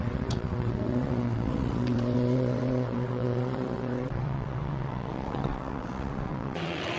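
An engine running steadily, then, after a sudden change about six and a half seconds in, a steady hiss of petrol pouring from a pump nozzle into a motorcycle's fuel tank.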